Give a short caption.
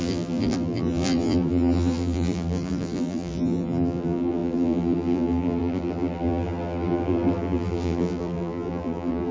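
Car engine and road noise heard from inside the cabin while driving.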